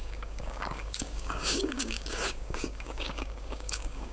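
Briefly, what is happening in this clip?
Close-miked biting and chewing of a crisp fried pastry with a soft filling: many sharp crunches and crackles with mouth sounds, over a steady low hum.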